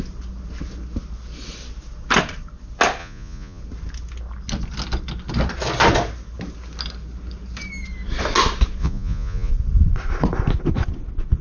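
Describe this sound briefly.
Knocks and clatter from handling a Homelite chainsaw in a garage.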